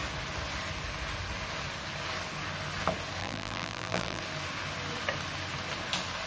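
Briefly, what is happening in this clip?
Napa cabbage sizzling in a wok over a gas burner: a steady hiss, with a few light knocks.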